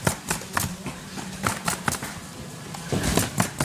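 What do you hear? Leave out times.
Pneumatic coil roofing nailer driving nails into asphalt shingles. It fires in quick bursts of several sharp shots, with short pauses between bursts as each new shingle is set.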